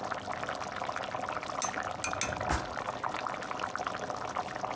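Pot of rice, spinach and vegetables in coconut milk bubbling on the stove, with steady small pops and crackles. A metal spoon clinks against the stainless steel pot a few times about two seconds in.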